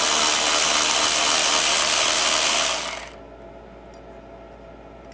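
Cordless electric ratchet running steadily, spinning out one of the loose 10 mm bolts that hold the wiper motor to the wiper linkage; it stops about three seconds in.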